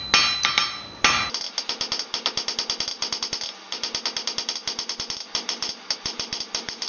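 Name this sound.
hammer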